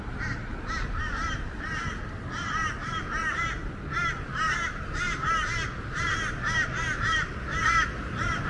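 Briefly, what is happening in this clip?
Birds calling in a dense, continuous chorus of short repeated calls.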